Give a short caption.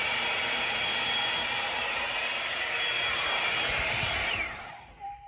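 Revlon One-Step hair dryer brush running: a steady rush of blown air with a high motor whine.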